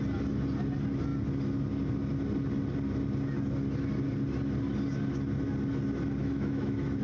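Airliner turbofan engines and airflow heard from inside the cabin beside the wing during the climb after takeoff: a loud, steady drone with a constant low hum of several tones over a rushing noise.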